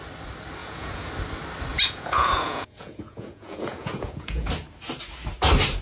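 A dog gives a short high yelp, then a puppy and a cat tussle with a run of scuffles, paw taps and bumps, the loudest bump about five and a half seconds in, and a brief squeak near the end.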